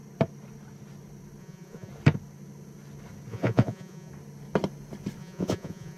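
Light clicks and knocks, about eight of them at irregular intervals, as a plastic Maxwell circuit breaker/isolator panel is handled and fitted into a freshly sawn hole in a wooden bulkhead. A steady low hum runs underneath.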